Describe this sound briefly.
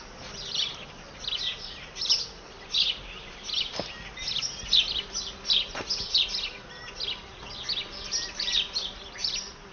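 Small bird-shaped toy whistle, held in the mouth, chirping in quick high twitters that come in clusters with brief pauses.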